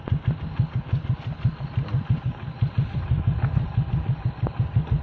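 An engine idling with a steady low rhythmic throb, several pulses a second, and a few faint clicks over it.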